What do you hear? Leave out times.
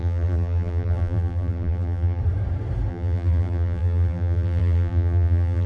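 Toyota Carina under way, heard from inside the cabin by the pedals: a steady low engine and road rumble.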